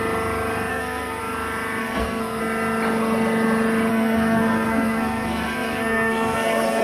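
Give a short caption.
Rice husk baler's hydraulic power unit running with a steady hum.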